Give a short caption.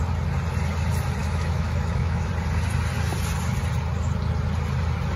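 Steady rushing noise of a shallow creek's running water, under a low, uneven rumble.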